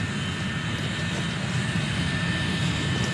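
Steady, even drone of aircraft engines, a low rumble with a faint high whine above it.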